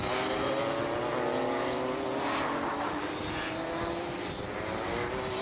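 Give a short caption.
Several racing kart engines buzzing as the karts lap the circuit, overlapping pitches rising and falling as they brake and accelerate through the corners.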